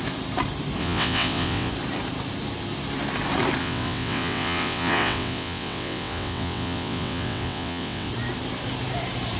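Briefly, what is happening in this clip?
Insect chirping.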